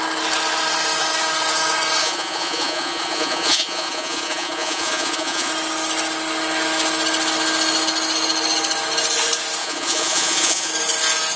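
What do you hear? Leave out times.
An electric power tool switches on and runs with a steady hum.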